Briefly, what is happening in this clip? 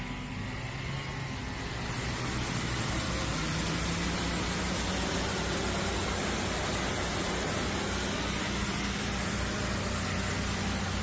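High-pressure drain jetter running on both engines.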